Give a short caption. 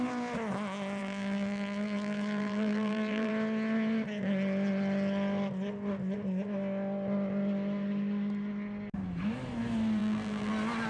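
Rally car engine running hard at high revs.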